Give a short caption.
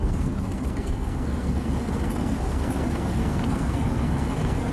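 Heavy vehicle engines running in a dense, continuous noise.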